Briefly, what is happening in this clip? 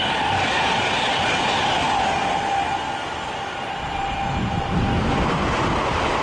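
Class 390 Pendolino electric train running through at speed: a loud, steady rush of wheels and air with a high whine that slowly falls in pitch.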